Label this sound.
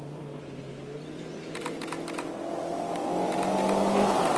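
car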